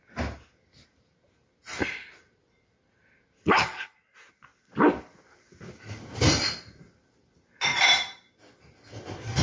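Poodle puppy barking, short single barks repeated about seven times, the loudest a little before three and a half seconds in.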